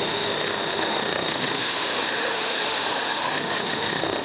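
DCK 11 kg electric demolition hammer chiselling into concrete, running continuously with a steady rapid hammering.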